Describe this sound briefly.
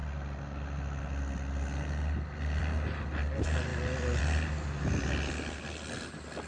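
Tractor diesel engine working hard under load, towing a truck out of deep mud.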